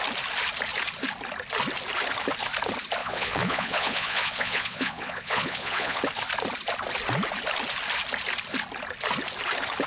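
Water trickling and bubbling in an aquarium: a steady rush of water with many short bubbly blips throughout.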